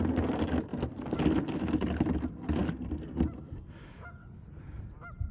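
Heavy steel anchor chain clanking and rattling over wooden dock boards as it is handled and let go back into the water, loudest in the first two and a half seconds. Geese honk a few times near the end.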